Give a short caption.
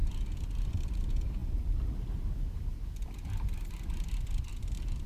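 Wind rumbling heavily on an open-air camera microphone on a boat at sea, with an uneven splashing hiss of choppy water alongside.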